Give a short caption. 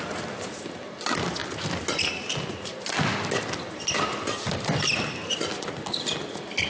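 Badminton rackets striking a shuttlecock in a long rally.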